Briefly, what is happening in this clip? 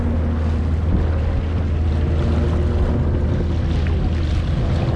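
A small fishing boat's engine running at a steady low drone while under way, with water washing past the hull and wind buffeting the microphone.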